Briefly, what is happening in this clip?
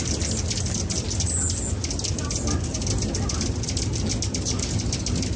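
Many hummingbirds chipping and twittering around a cluster of feeders: a dense patter of rapid, high ticks with a few brighter squeaky chirps.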